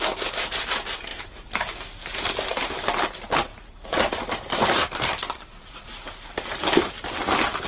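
A white postal mailer crinkling and rustling in a string of bursts as it is handled, cut open with scissors and torn back from the book inside.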